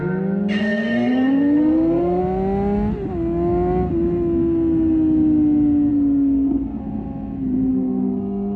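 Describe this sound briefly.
BMW S1000RR's inline-four engine accelerating hard.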